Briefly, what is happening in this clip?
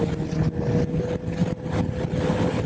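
Honda CB1000R's inline-four engine running while the bike is ridden on the road.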